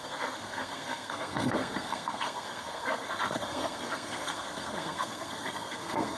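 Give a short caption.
Dogs panting hard during play, with a few short louder sounds from the tussle.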